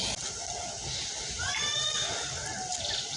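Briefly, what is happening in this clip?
Birds chirping and calling over a faint outdoor background.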